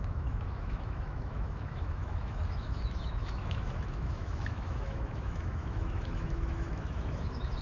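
Creek water running steadily over a shallow riffle, with a heavy low rumble underneath.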